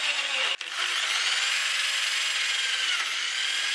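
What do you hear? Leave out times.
Power drill spinning an adjustable circle cutter through a watermelon's rind, its pitch sweeping up and down as the speed changes.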